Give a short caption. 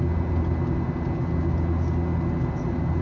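Boeing 737-800's CFM56-7B jet engines droning steadily, heard inside the passenger cabin.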